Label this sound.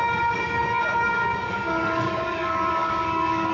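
train horn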